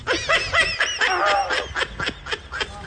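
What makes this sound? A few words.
laughter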